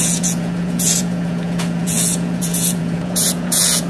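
Aerosol spray lubricant fired through an extension straw onto a snowblower's control-linkage pivot points, in about six short hissing bursts of a fraction of a second each.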